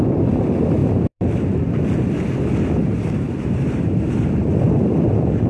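Wind buffeting the microphone over the rush of sea water past a sailboat's hull, steady throughout; the sound cuts out for an instant about a second in.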